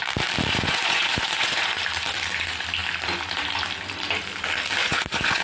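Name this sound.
frying oil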